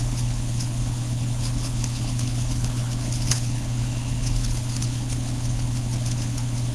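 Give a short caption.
Steady low machine hum.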